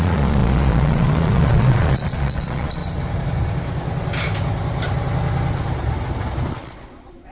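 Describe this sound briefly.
John Deere Gator four-seat utility vehicle running as it is driven.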